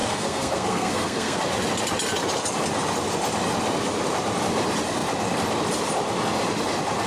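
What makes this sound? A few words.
train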